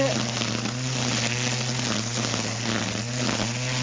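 Cordless battery-powered string trimmer running steadily, its nylon line cutting through tall grass: a constant low motor hum under an even hiss.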